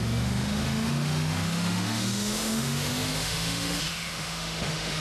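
Turbocharged 4.8-litre LS V8 making a full-throttle chassis-dyno pull: the engine pitch climbs steadily, with a rush of turbo hiss near the top. About three and a half seconds in it drops off as the throttle is lifted.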